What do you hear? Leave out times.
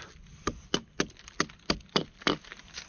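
Hatchet chopping into a wooden log.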